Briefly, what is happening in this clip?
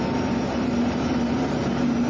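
Aircraft jet engine running under the wing while being fogged with preservation oil.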